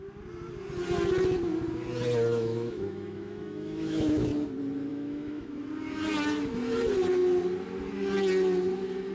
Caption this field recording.
600cc practice ... odd numbers ... Bob Smith Spring Cup ... Olivers Mount ... Scarborough ... open lavalier mics clipped to sandwich box ...